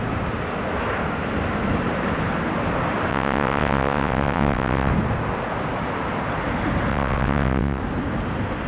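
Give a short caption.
Twin-engine Boeing 767 jet engines roaring at go-around thrust as the airliner climbs away from a wind-shear landing attempt, mixed with gusty wind buffeting the microphone.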